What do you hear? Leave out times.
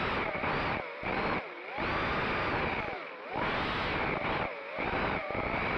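FPV quadcopter's brushless motors and propellers whining, the pitch swooping up and down with the throttle and falling away in several brief throttle cuts, picked up by the onboard camera's microphone.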